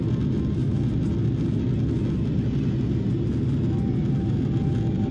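Steady low rumble of a jet airliner in flight, engine and airflow noise heard inside the passenger cabin.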